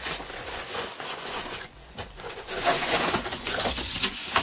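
Cardboard box being turned upside down and pulled off a packed appliance: cardboard scraping and flapping with plastic wrapping rustling. The crackling rustle is busiest in the second half.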